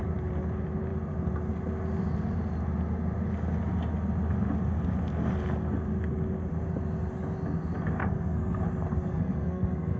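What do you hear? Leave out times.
Tata Hitachi hydraulic excavator's diesel engine running steadily under load as it digs.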